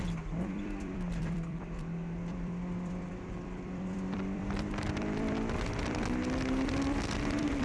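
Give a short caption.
Honda S2000 AP1's 2.0-litre inline-four, fitted with a catless test pipe, Comptech cat-back exhaust and K&N intake, heard from inside the cabin on a hot lap. Its pitch climbs under acceleration and falls away on lifts and downshifts several times.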